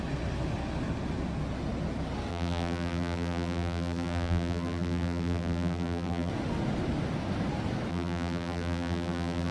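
Ocean surf washing onto a sandy beach: a steady, even rush of noise.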